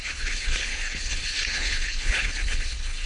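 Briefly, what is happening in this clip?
Snow hissing and scraping under a board sliding down a groomed slope, swelling and fading with the turns, over a steady low rumble of wind on the microphone.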